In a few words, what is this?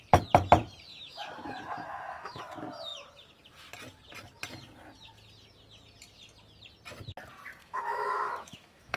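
mortar and pestle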